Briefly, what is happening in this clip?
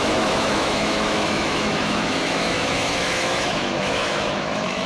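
Several racing engines running hard on the track, their pitch rising and falling as they accelerate and lift, with the sound swelling and dipping briefly a few times as the pack goes round.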